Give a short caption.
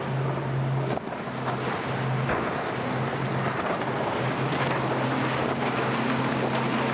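Outboard engines of center-console boats running at speed, a steady hum over the splash of the hull through choppy water and wind on the microphone.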